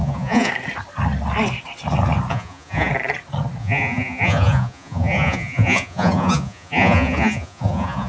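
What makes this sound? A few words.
dog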